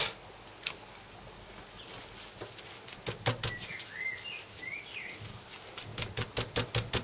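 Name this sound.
piston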